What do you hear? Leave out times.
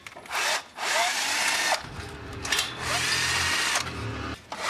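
Cordless drill/driver run in about five short bursts, its whine rising in pitch as it spins up and falling as it stops, working the screws of a sliding gate's steel gear rack.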